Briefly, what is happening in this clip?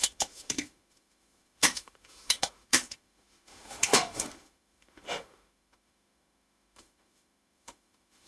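Scattered clicks and light metallic clatter of a soldering iron and small tools being handled and set down on the workbench, coming in irregular clusters with pauses between.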